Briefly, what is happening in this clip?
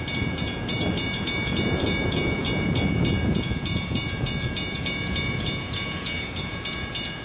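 Steam locomotive pulling a passenger train away in the distance, with wind rumble on the microphone.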